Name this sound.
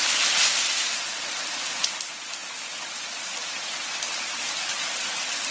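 thunderstorm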